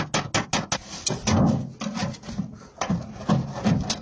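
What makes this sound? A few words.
knocking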